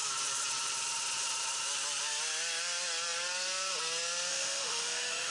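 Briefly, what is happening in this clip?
A shifter kart's 125cc two-stroke engine is run hard, its high-pitched note climbing with the revs and dropping sharply at each upshift.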